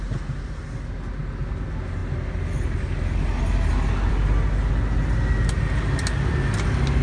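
Motor vehicle engine running close by on the road, growing louder about halfway through as it comes nearer, with a few sharp clicks near the end.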